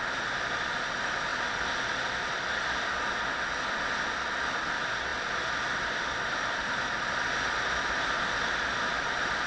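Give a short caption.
Steady rushing of wind and road noise from a vehicle moving at speed along a tarmac road, heard as wind on the microphone.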